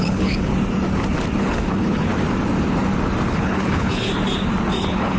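Motorcycle riding at steady cruising speed: the engine holds a constant hum under a continuous rushing of wind and road noise. A few short high chirps sound about four seconds in.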